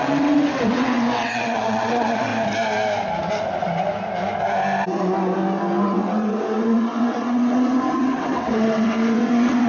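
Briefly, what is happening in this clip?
Rally car engines revving hard through a bend, the pitch climbing through each gear and falling back on lifts and shifts, several times over as one car after another passes.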